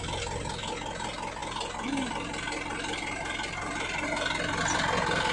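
Tanker truck's engine idling steadily, with an even low pulse, growing somewhat louder over the last couple of seconds.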